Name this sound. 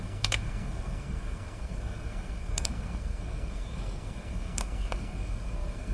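computer mouse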